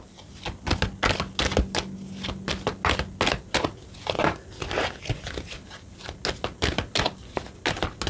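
A tarot deck shuffled by hand: irregular soft flicks and slaps of the cards against each other, several a second.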